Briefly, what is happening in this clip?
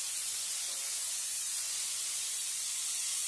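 Steady, loud hiss of spray inside a CNC lathe's enclosure.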